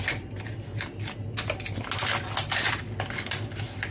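Aluminium foil crinkling and tearing as it is peeled back from a block of milk cake: an irregular run of crackles, thickest about two seconds in.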